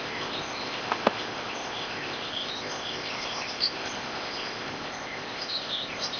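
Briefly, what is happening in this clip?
Outdoor countryside ambience.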